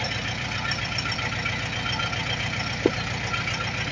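Tractor engine running steadily at a low, even drone, with a short high-pitched sound about three seconds in.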